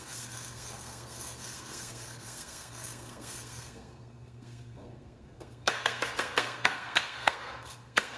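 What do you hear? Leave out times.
Hand block sanding on a primed truck bed panel: a sanding block drawn back and forth over the primer in steady rapid strokes.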